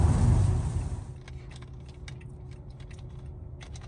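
Loud road and rain noise inside a car on a wet highway. About a second in it drops to a quieter cabin hum, over which come a string of small sharp clicks and crackles from a plastic soda bottle and its screw cap being handled and twisted.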